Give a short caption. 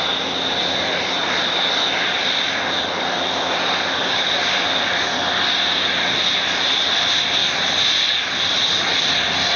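F-16 fighter jet engines on the runway.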